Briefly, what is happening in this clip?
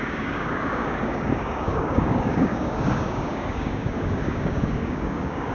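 Wind buffeting the microphone in gusts.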